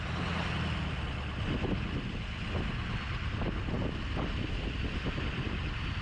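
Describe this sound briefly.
A Ford F-250's 6.0 Powerstroke V8 turbo-diesel engine runs steadily under load as the truck drives and pushes snow with a Boss stainless steel V-plow.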